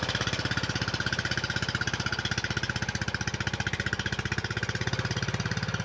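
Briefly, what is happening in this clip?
Two-wheel power tiller's single-cylinder diesel engine running steadily under load, churning through deep mud.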